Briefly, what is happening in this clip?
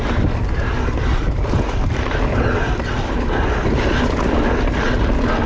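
Wind buffeting the microphone of a rider-mounted camera on a mountain bike moving at race pace, mixed with tyre noise and the bike rattling and knocking over rough ground.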